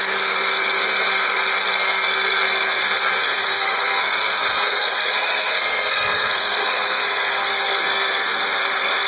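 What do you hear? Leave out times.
Black & Decker model 45 3/4-inch Super Duty electric drill running continuously, boring a 1-inch auger bit into a thick oak slab. Its motor whine holds steady.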